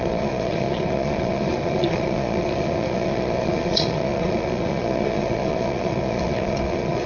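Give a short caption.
Chewing and light clicks of a plastic fork over a steady mechanical hum of background noise with several fixed tones.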